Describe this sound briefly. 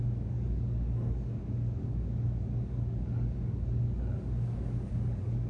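A steady low machine hum and rumble, even in level throughout, with a few faint scrapes of a knife cutting into a deep-dish pizza in its metal pan.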